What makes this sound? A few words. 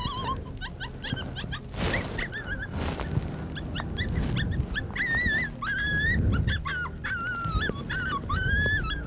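coyote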